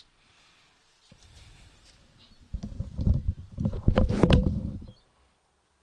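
A low, irregular rumble that grows about a second in, is loudest from about two and a half to four and a half seconds in with a few sharp clicks, and then dies away.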